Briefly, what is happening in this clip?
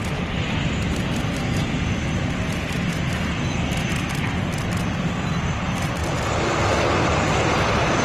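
The four CFM56 turbofan engines of an Airbus A340-300 running as the airliner rolls slowly along the runway after landing.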